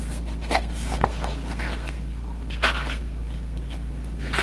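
Pages of a thin paperback picture book being handled and turned by hand: soft paper rustles and light taps, the loudest rustle near the end.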